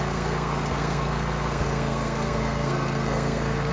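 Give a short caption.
John Deere LA145 riding mower's 22 horsepower Briggs & Stratton twin engine being started: a click, a brief burst of cranking, and the engine catches at once, revs up and settles into a steady run.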